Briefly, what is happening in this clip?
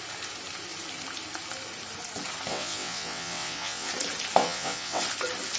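Sliced shallots frying in mustard oil in a clay pot, a steady sizzle, while a wooden spatula stirs them against the clay.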